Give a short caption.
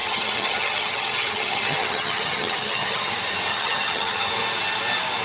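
Sawmill band saw running and cutting through a red meranti beam, a steady machine hum under the hiss of the blade in the wood.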